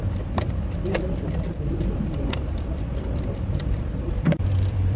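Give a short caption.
Hand work on a car's alternator drive belt: scattered metallic clicks and taps of tools and parts being handled.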